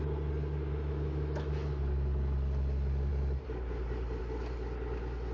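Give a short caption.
John Deere 540E skidder's diesel engine running, heard from inside the cab. Its speed shifts a few times.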